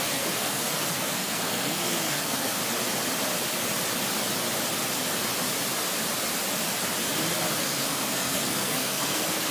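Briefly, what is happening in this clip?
Waterfall roaring: a loud, steady rush of falling water.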